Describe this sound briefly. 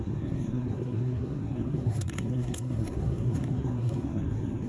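Steady low hum of supermarket background noise beside an open refrigerated display case.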